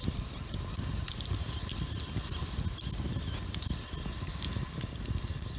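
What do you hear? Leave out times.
Wood campfire crackling, with scattered sharp pops over a low steady rumble.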